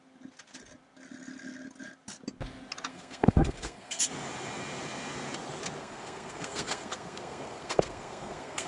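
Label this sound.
angle grinder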